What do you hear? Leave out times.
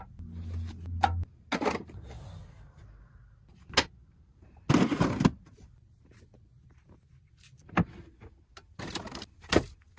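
Small plastic toys being handled and put away.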